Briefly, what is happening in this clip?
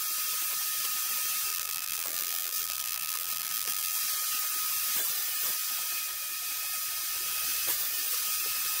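Table saw running while cutting half-lap joints in softwood timber.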